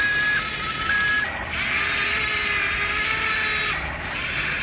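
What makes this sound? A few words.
toy excavator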